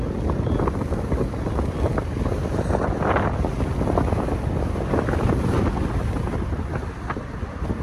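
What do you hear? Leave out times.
Heavy wind buffeting the microphone over a low rumble of road noise while travelling along a street.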